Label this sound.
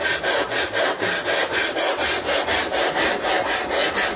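sanding bar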